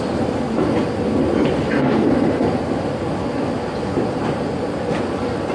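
Microphone stand being shifted and adjusted on a stage: a few faint knocks and handling sounds over low room noise.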